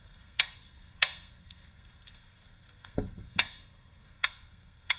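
Sharp metallic clinks of tools against the main bearing caps of a BMW S54 engine block as the caps are worked loose: six separate strikes, the one about three seconds in a duller knock.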